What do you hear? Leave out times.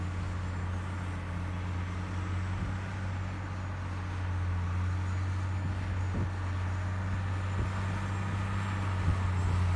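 Heavy diesel earthmoving machinery running: a steady low engine drone that shifts in pitch now and then.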